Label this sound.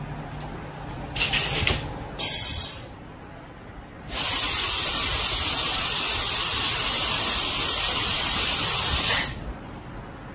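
dental drill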